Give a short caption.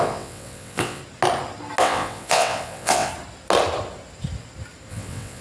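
Hammer blows on a wooden formwork box at the base of a concrete column, nine sharp ringing knocks: three in quick succession.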